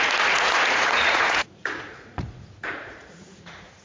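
Applause and cheering in a sports hall after a table tennis rally. It cuts off abruptly about one and a half seconds in. A few separate sharp knocks follow, each ringing on in the hall's echo.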